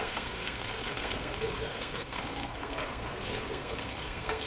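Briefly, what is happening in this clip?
Garlic and green chillies sizzling in hot ghee in a small pan, a tempering (tadka) being fried, with a few short clicks as a spoon stirs against the pan.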